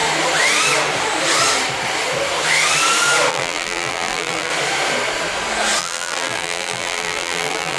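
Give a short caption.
Electric RC drift cars running on a track: their motors whine, rising and falling in pitch with the throttle, over a steady hiss. Several louder surges come and go as the cars accelerate and slide through the corners.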